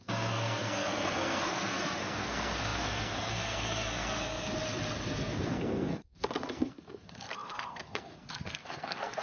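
A full-size school bus running on the road, a steady loud engine drone that cuts off abruptly about six seconds in. After that, muddy water splashing and sloshing in a plastic basin as a toy is washed.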